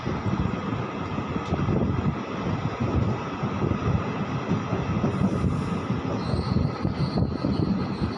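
Steady rumble and rattle of a moving passenger train's wheels on the rails, heard from inside the coach at an open barred window. A thin, steady high squeal sets in about two-thirds of the way through.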